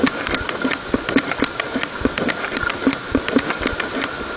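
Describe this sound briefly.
Fast, irregular ticking and rattling that runs on without a break, over a faint steady high whine.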